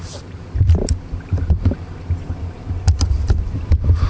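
Camera handling noise: irregular low rumbling thumps and a few sharp knocks on the microphone as the camera is moved, starting about a second in.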